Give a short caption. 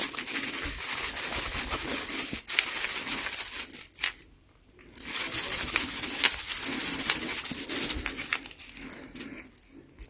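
Small wooden bead toy rattling and clicking as it is handled.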